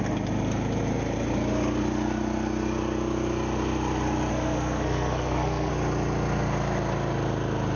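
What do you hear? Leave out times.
A 12 hp mini tractor's engine running steadily under load as it pulls a rear rotary tiller through soil.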